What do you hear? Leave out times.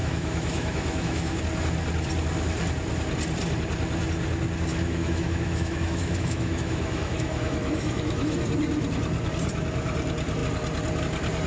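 John Deere 630's two-cylinder engine running steadily under load, heard close to the upright exhaust stack, while the tractor pulls a finish mower.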